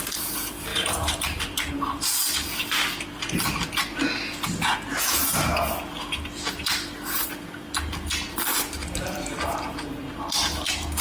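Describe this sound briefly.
A person slurping up strands of blanched spinach and chewing, with wet mouth sounds coming as irregular short smacks and sucks.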